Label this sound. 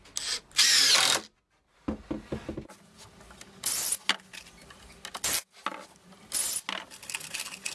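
impact driver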